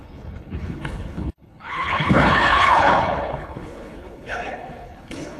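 Thuds of bare feet on a wooden gym floor about half a second in, then a loud drawn-out karate shout (kiai) falling in pitch, with further thuds and a shorter shout near the end.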